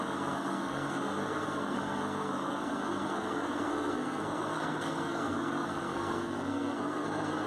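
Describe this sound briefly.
The diesel engine of a 1998 JCB 803Plus mini excavator running steadily while it works its arm and bucket, with a few sharp knocks and clanks from the digging.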